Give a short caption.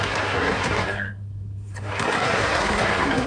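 HO-scale model train running along the track: the locomotive's small electric motor whirring and the wheels rolling on the rails.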